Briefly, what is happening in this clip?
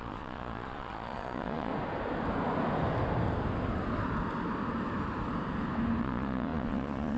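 Road traffic.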